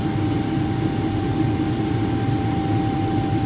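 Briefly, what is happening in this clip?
Boeing 777-300ER's GE90-115B turbofan heard from inside the cabin in flight: a steady deep rumble of engine and airflow noise with a thin whine held on one pitch above it, unchanging throughout.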